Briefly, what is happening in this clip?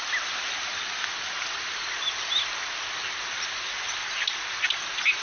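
Oriental reed warbler singing.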